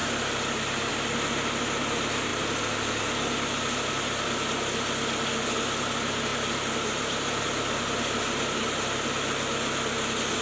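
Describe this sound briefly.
Clay brick extruding machine running steadily, its drive motor giving an even, unbroken drone with a steady hum.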